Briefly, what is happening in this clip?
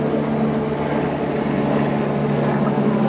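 A vehicle engine idling with a steady, even hum, and indistinct voices talking over it.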